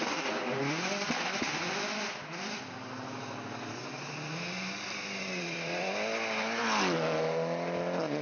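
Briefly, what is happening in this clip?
Rally cars passing flat out one after another, engines revving hard with the pitch climbing and dropping through gear changes and lifts off the throttle. Tyre and gravel noise come through as each car goes by.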